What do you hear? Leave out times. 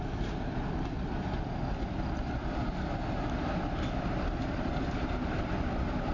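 A Class 47 diesel locomotive, 47376, passes with its Sulzer twelve-cylinder engine running as it hauls a passenger train. Its coaches follow, rolling by with a continuous rumble and repeated clicking of wheels over rail joints.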